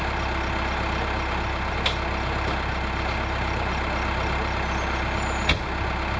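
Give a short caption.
Case 580L Turbo backhoe's turbo diesel engine running steadily.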